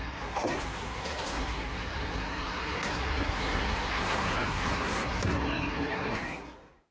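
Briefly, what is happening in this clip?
Steady rushing wind noise on the microphone, with scattered small clicks and a few short chirps.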